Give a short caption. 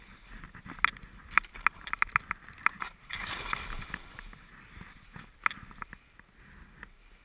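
Skis moving through deep powder snow, with scattered sharp clicks and knocks and a brief rush of sliding snow late on.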